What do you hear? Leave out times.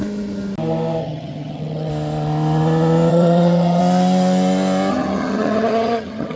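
Motorcycles passing one at a time through a hairpin bend, engines running with their pitch rising and falling as riders back off and accelerate through the turn. The sound cuts abruptly between passes several times.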